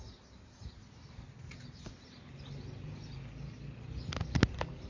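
Stray cats eating from a plastic tray of dry cat food: a short cluster of sharp crunching clicks about four and a half seconds in, over a faint low hum.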